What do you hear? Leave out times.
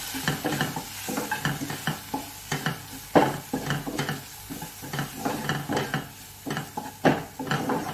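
Onion, tomato and spice-powder masala sizzling softly in oil in a non-stick pan, cooking off the raw smell of the turmeric and chilli powder.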